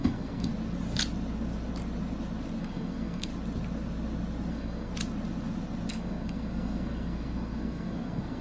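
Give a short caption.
Crab leg shells being snipped with scissors and cracked open by hand: scattered sharp clicks and cracks, a dozen or so spread out, over a steady low hum.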